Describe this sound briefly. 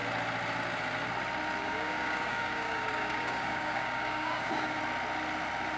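Kobelco SK03 crawler excavator's diesel engine running steadily while the machine tracks down off a truck's loading ramps.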